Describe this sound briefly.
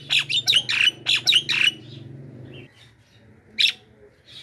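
Javan myna screaming.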